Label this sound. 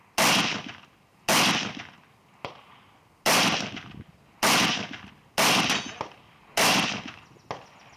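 gunshot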